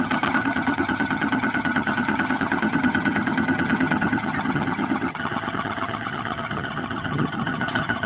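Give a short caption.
Single-cylinder diesel engine of a Kubota ZT155 two-wheel walking tractor running with a fast, even chug while its drive wheel works in deep, sticky mud.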